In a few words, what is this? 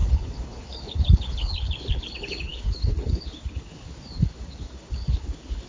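bird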